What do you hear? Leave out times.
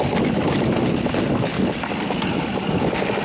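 Riding noise of a mountain bike going fast down a dirt trail, heard from a chest-mounted action camera: steady wind rush over the microphone, tyre roar on the dirt, and frequent knocks and rattles from the bike over the rough ground.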